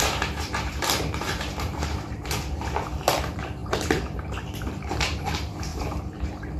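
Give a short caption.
Cats eating from food bowls: irregular small clicks and chewing sounds over a steady low hum.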